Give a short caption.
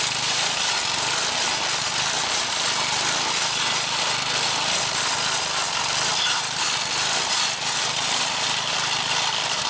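Converted edger stump grinder: a Briggs & Stratton 4.5 hp vertical-shaft engine runs under load while its 10-inch carbide-tipped saw blade grinds into a hard mulberry stump. The grinding is steady and loud, with a couple of short dips.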